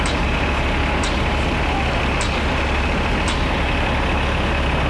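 Fire apparatus engines running steadily to drive their pumps and aerial ladder, a loud, even low rumble. Short hissy ticks come about once a second over it.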